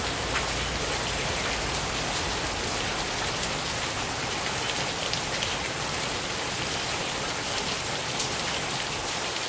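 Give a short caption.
Heavy thunderstorm rain falling steadily, with individual drops ticking on surfaces near the microphone.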